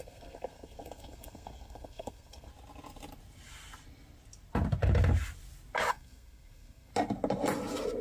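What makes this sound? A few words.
kettle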